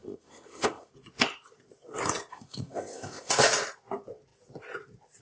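A CPU cooler's cardboard retail box being opened and handled: a run of small knocks and clicks with several louder bursts of cardboard and packaging rustling, the biggest about two and three and a half seconds in.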